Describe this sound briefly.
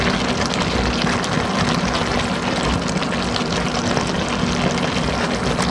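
Fish stewing in sauce, simmering in a pot while sauce is ladled and poured over it, with small clicks of the ladle against the pot. A steady low hum runs underneath.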